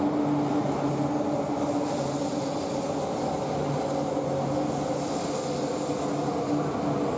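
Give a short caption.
E4 series Max double-decker Shinkansen arriving along the platform and slowing down. It gives a steady low hum under whines that slowly fall in pitch as the train decelerates.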